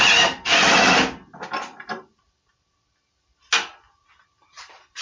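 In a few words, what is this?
cordless drill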